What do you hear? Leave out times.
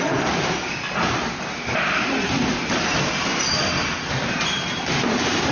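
Thuds of gloved strikes and bodies landing on the training mats during sparring and grappling, over a steady, noisy gym din.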